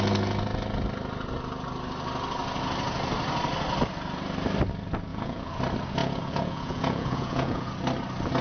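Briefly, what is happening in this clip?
Scania R580's V8 diesel engine running as the truck drives at speed, heard from inside the cab.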